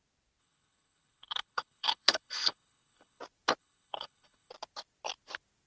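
Designer-series paper being handled on a craft mat: an irregular run of short scratchy rustles and crinkles, starting about one and a half seconds in.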